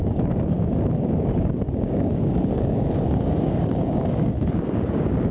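Airflow buffeting the microphone of a body-mounted camera in paraglider flight: loud, steady wind noise, a dense low rumble.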